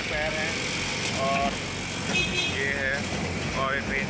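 Steady running noise of a small diesel-powered miniature passenger train, heard from a seat aboard, with short bits of voices over it.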